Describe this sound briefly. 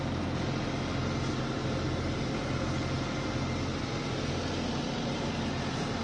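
Tractor-driven Punni B2B thresher running steadily while threshing bundles of dry crop, together with the tractor's engine.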